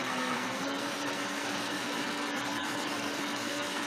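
Electric countertop blender running steadily, blending carrot cake batter. Its motor hum rises slightly in pitch about a second in.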